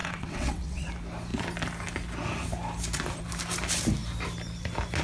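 Akita puppy chewing and mouthing a ball, faint, with light panting and a few soft clicks and knocks about three, four and five seconds in.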